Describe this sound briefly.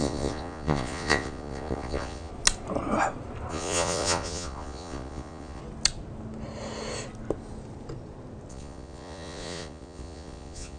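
Close-up eating sounds of a man eating buckwheat dhido and pork trotters by hand: chewing and wet smacking, with many sharp mouth clicks and a few louder breathy mouth sounds.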